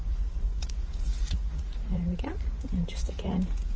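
A woman murmuring quietly, half-whispered, from about halfway through, over a steady low hum. There is a sharp tap about one and a half seconds in.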